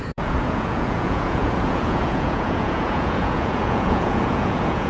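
Steady roar of city road traffic, an even wash of noise with a low rumble and no single passing vehicle standing out. It cuts in abruptly after a brief dropout near the start.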